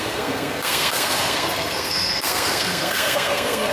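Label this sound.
badminton racket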